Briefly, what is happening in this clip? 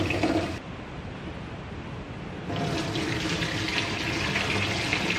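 Rice being washed in a pot at a stainless steel kitchen sink.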